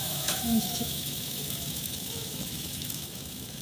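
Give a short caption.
Sambal-coated fried tofu sizzling in a steel wok over the flame, a steady hiss that slowly fades, with a few faint taps.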